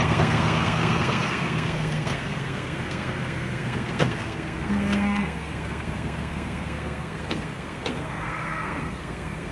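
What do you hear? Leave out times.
Fire-engine pump engine running steadily under a hiss of water spray.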